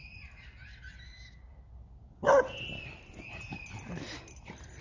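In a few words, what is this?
children and dog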